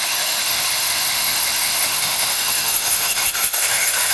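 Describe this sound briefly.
Hole saw on a cordless drill in slow gear grinding into a wall tile, a steady noisy cutting sound that starts as the saw bites into the tile.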